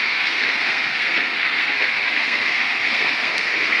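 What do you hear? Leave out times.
Steady hiss of running and splashing water.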